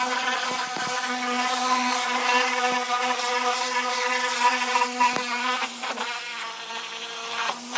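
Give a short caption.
Pressure washer running, its wand spraying a jet of water onto a bare cast-iron Chrysler 340 engine block to rinse off the alkaline degreaser, over a steady pump hum.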